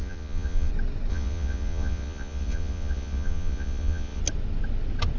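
Car heard from inside the cabin at low speed: a steady low rumble with a faint, even tick about three times a second, and a couple of sharp clicks near the end.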